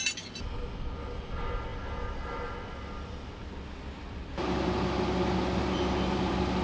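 A brief clatter of metal tools at the start, then a crawler excavator's diesel engine running. A little past halfway the engine sound abruptly steps up to a louder, steady drone.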